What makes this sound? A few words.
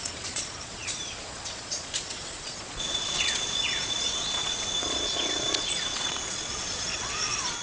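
songbirds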